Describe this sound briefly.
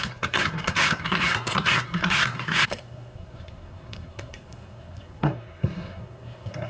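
Korean radish being shredded on a plastic julienne mandoline slicer.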